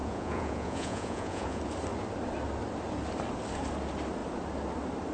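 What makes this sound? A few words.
ambience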